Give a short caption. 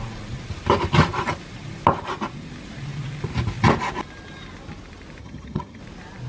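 Chef's knife cutting aged kimchi on a wooden cutting board: clusters of knife knocks against the board.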